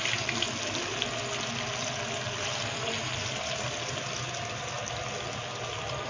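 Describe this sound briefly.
Battered fish pieces deep-frying in hot oil in a karahi: a steady sizzle full of small crackles and pops.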